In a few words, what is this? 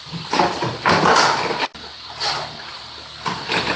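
plastic containers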